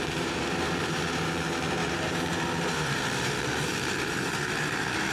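A pack of racing quads (ATVs) revving at the starting gate and accelerating away as the race starts, many engines running together as one loud drone that grows brighter about halfway through.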